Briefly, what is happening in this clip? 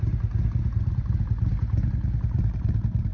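Harley-Davidson CVO's Twin Cam V-twin engine idling steadily, with no revving.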